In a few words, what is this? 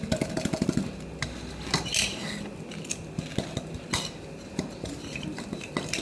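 spoon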